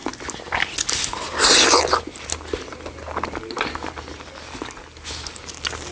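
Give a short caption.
Close-miked eating of braised pig's trotters.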